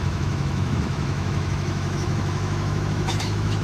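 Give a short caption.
Tractor diesel engine running steadily while working a ploughed field.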